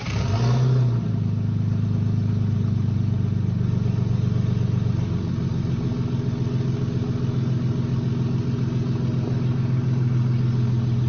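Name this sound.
car engine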